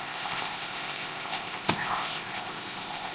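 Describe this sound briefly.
Cabbage, carrots and onions with sliced pork sizzling in oil in a nonstick wok while a wooden spatula stir-fries them, with a steady hiss and a couple of knocks of the spatula against the pan.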